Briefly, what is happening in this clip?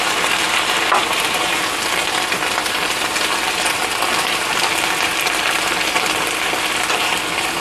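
Eggplant and long beans sizzling steadily in a hot frying pan just after a splash of water, stirred with a spoon.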